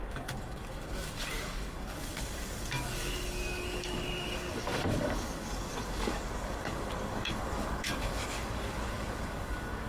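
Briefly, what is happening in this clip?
Crepe batter sizzling on gas-fired crepe griddles. A handful of sharp clicks and knocks sound as the spatula and wooden spreader touch the hotplates.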